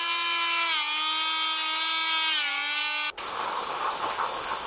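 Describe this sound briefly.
Small high-speed rotary tool with a cleaning bit running, its whine dipping in pitch and recovering as it is pressed into the cast-iron brake caliper's piston bore, over several edited takes.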